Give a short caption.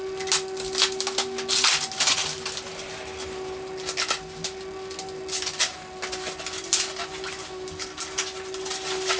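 Plastic packaging being cut with scissors and pulled off a roof-rack bar: irregular crinkling and rustling with small snips.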